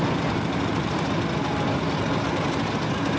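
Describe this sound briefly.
Diesel farm tractor engine working steadily under load as it drags a weighted pulling sled.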